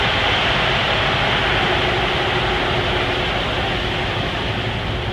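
Steady rushing air noise from a walk-in freezer's evaporator fans, with a faint steady hum coming in about one and a half seconds in.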